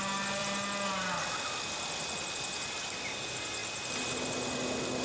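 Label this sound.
animal call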